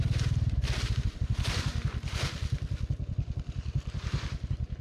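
Hands or a tool scraping and raking through soil and dry leaf litter, clearing around a termite mushroom nest, in short repeated strokes about one every second that grow weaker near the end. Underneath runs a low, fast, even throbbing that drops in rate about half a second in.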